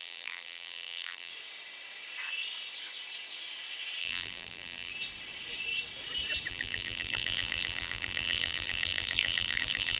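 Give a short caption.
Forest ambience.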